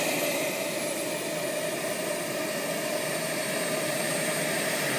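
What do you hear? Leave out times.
Twin model jet turbines of an RC F-14 running on the ground: a steady high-pitched whine over jet hiss.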